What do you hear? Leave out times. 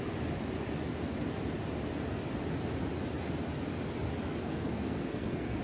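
Steady rush of a fast-flowing small river running over rocks, its current swollen by heavy rain.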